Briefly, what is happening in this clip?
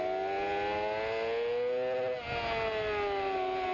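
Sport motorcycle engine running hard on a race track, heard from the onboard camera with wind noise.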